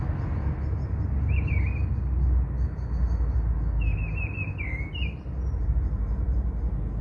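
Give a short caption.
Small birds chirping.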